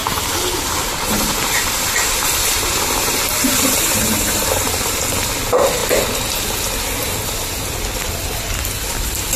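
Luchi frying in hot oil in a kadai, a faint steady sizzle. About five seconds in there are two sharp clicks close together.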